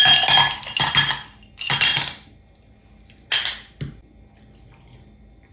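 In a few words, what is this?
ice in glass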